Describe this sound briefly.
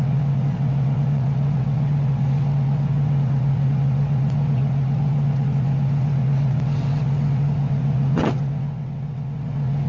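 Steady low hum.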